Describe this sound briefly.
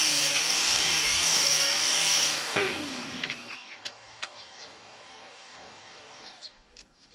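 Steel parts clinking and knocking on a metal work table.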